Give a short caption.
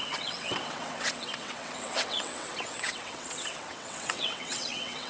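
Small birds chirping and twittering, many short calls overlapping throughout, with a few soft knocks in between.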